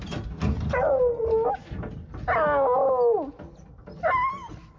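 Deer-hunting dogs howling: three drawn-out calls, each falling in pitch, the last one shorter. A few light knocks come just before the first howl.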